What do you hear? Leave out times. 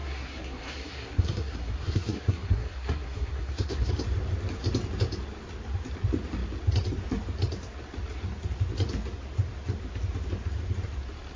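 Typing on a computer keyboard.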